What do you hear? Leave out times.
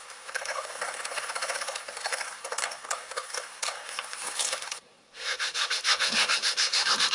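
A flat metal scraper blade scraping flaking coating off a black tool handle in many short strokes with sharp clicks.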